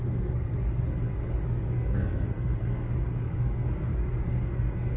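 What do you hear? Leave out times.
A boat's engine running steadily: a constant low drone with a rumble beneath it.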